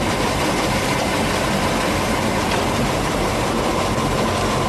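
A boat's engine running steadily at idle, under an even rushing noise.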